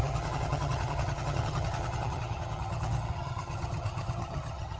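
T-25 tractor's two-cylinder air-cooled diesel engine running steadily with a quick, even chugging beat, easing off slightly near the end.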